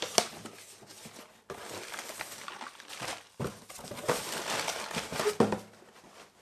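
Cardboard shipping box being opened and handled by hand: flaps rustling and scraping in irregular bursts, with a few sharp knocks, as a plastic mailer envelope is taken out of it.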